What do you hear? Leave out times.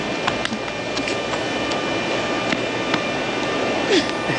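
Steady outdoor background noise with scattered sharp clicks and faint, indistinct voices.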